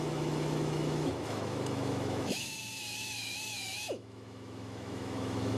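Air-powered saw-tooth sharpener clamped to an inserted-tooth circular sawmill blade, its small grinder starting with a sudden high whine about two and a half seconds in. It runs for about a second and a half as it grinds the underside of a steel tooth flat, then drops in pitch and stops. Underneath, an air compressor drones steadily.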